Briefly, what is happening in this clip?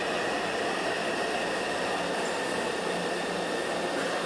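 Taipei Metro electric train pulling into an underground station and slowing: a steady, loud rush of steel wheels on rail, with thin steady high tones over it.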